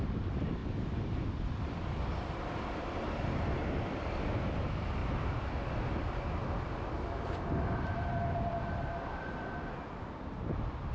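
City street traffic: a car drives slowly past close by over steady road noise, with wind rumbling on the microphone.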